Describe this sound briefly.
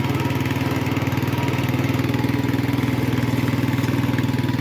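1967 Sears Custom 6 garden tractor's engine running at a steady speed as the tractor drives along.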